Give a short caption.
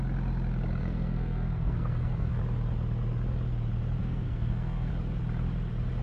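Vehicle engine running at a steady low drone while driving along a dirt track, with a constant rush of wind and road noise on the roof-mounted camera.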